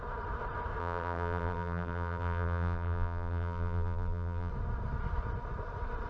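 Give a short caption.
Wind rushing over the microphone on an electric bike cruising at about 27 mph, as a steady low rumble. A constant high whine from the 750 W rear hub motor runs under it, held at a fixed speed by cruise control.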